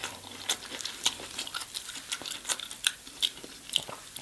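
Biting and chewing corn on the cob coated in seafood-boil sauce: a run of irregular crunches and mouth clicks as kernels are torn off the cob.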